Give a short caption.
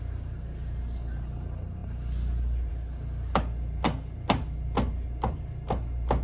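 Sharp knocks from a stockinged instep kicking a hard post again and again, in Kyokushin haisoku geri conditioning.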